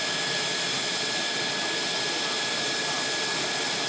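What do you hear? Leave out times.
Mitsubishi F-2's General Electric F110-GE-129 turbofan running steadily on the ground in an engine run-up: a loud, unchanging rush of jet noise with a steady high-pitched whine.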